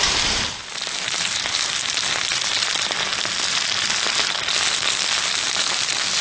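Diced potato, pork belly and onion frying in butter in a skillet: a steady sizzle with fine crackles and pops.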